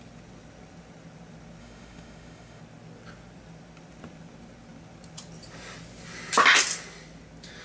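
A steel tape measure's blade retracting into its case in one short, loud rattling zip about two-thirds of the way in, over a steady low room hum.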